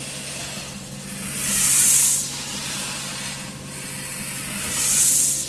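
Two slow breaths hissing through a breathing-resistance endurance mask, about one and a half and four and a half seconds in, over a steady low hum from the running vibration plate.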